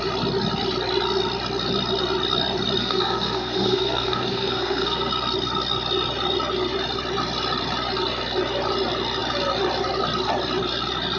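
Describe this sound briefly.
Truck-mounted borewell drilling rig running while drilling: a steady mechanical drone with a constant high whine.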